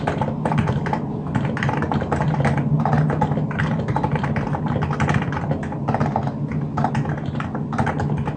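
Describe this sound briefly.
Steady, fast typing on a Niz Plum Micro84 electro-capacitive keyboard with SA-profile keycaps and an OEM-profile spacebar: a dense stream of keystroke clacks.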